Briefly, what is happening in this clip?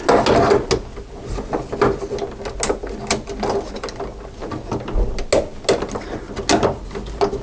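Hard plastic panels of a Devil Saviour DS-04 Smash transforming robot figure clicking and rubbing as they are folded and pushed into place: irregular sharp clicks and snaps with softer scraping of handling in between.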